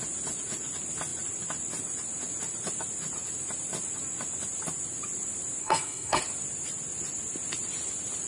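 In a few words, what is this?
machete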